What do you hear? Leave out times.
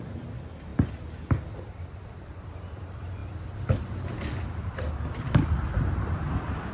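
Basketballs bouncing on a court: a handful of separate sharp thuds at irregular spacing.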